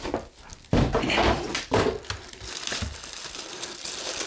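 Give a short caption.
Plastic bag crinkling and rustling as it is handled around a boxed subwoofer.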